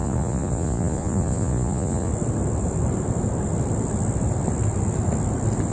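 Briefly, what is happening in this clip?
Steady, high-pitched chorus of night-singing insects over low, even background noise.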